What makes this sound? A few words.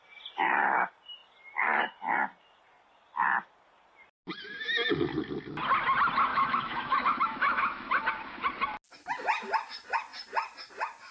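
zebra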